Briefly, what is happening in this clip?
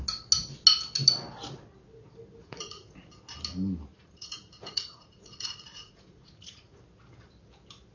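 Metal spoons clinking and scraping against tall drinking glasses as bubble milk tea and coffee are stirred and tapioca pearls are scooped out. The clinks come in several bursts of quick strikes, each with a short ringing tone, separated by brief quiet spells.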